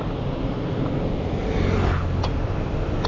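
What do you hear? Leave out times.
Bicycle ride noise: a steady low rumble with scattered sharp clicks and rattles.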